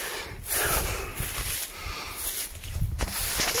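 Footsteps and the rustle of vegetation as a person walks through nettles, an uneven scuffing noise with a few brief pauses.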